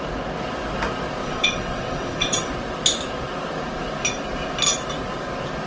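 Irregular metallic clinks, about eight in all, each with a short ring, from a wrench working the clamping bolts on a Brown & Sharpe milling machine's head as they are broken loose.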